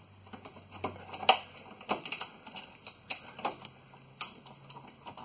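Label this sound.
hand tools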